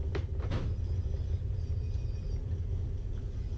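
Steady low rumble of a passenger river launch's engines under way, heard inside a cabin. Two short clicks come a little under half a second in.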